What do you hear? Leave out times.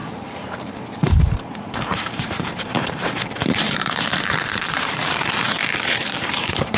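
Paper stickers being peeled from a glossy sticker sheet in short crackling rips, the sheet crinkling as it is bent and handled.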